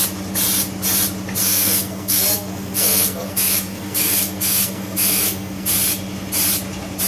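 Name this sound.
spray gun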